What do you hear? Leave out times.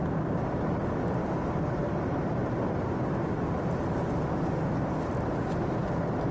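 Steady cabin noise of a Boeing 737-300 at cruise, heard inside the cabin: an even rush of airflow with the drone of its CFM56-3 turbofan engines and a faint steady whine.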